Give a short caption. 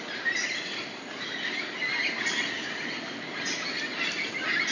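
Chorus of many tropical rainforest birds calling at once: a dense, continuous tangle of short chirps, squawks and squeals overlapping throughout.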